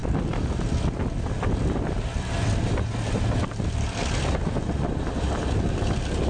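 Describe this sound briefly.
Passenger train running along the track, heard from on board: a steady rumble from the wheels and running gear, with frequent short clicks and rattles, and wind buffeting the microphone.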